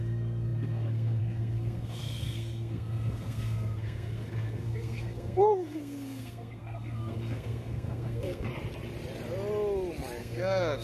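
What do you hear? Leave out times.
Outboard motor driving a wooden canoe across choppy sea: a steady low drone that holds its pitch, with water splashing along the hull.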